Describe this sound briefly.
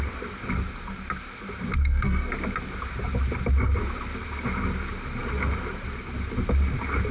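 Whitewater rapids rushing around a wooden drift boat, with frequent sharp splashes and knocks of waves against the hull. Gusty low rumbles of wind buffet the microphone.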